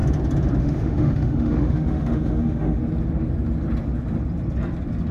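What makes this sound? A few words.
diesel locomotive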